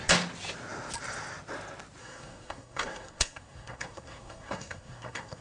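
Household knocks and clatter: one sharp knock just after the start, then a few scattered lighter clicks and knocks.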